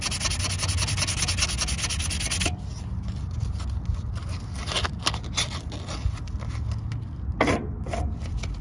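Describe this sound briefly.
Sandpaper rubbed by hand over rusty metal, cleaning rust off the ignition coil and flywheel magnet faces of a riding mower engine.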